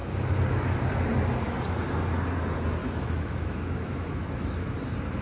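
Steady low rumble of road traffic on an urban street.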